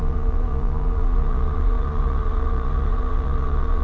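Steady electrical mains hum: a low, unchanging drone with fainter steady tones stacked above it and a light hiss.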